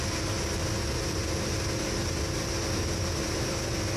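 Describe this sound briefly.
Steady machinery hum with a low rumble and several held tones, with a few light clinks.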